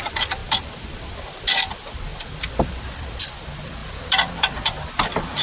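Ratchet wrench clicking in short, uneven runs as a 7 mm socket loosens a rear brake caliper guide-pin bolt.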